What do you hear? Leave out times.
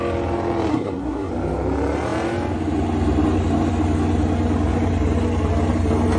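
MotoGP prototype race motorcycle engines running at a rough, lumpy idle and blipped on the throttle several times, each rev sweeping up and falling back.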